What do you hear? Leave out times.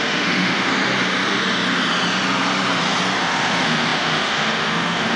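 International super stock pulling tractor's engine running flat out under full load as it drags a weight-transfer sled.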